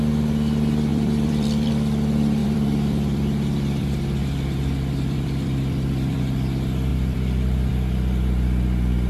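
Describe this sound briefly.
Mitsubishi Canter 4x4 dump truck's diesel engine running steadily as the loaded truck drives, heard from inside the cab.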